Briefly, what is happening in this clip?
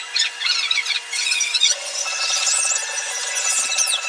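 A cloth-covered covering iron rubbed back and forth over heat-shrink film covering, squeaking continuously and irregularly in high pitches as the cloth drags across the film.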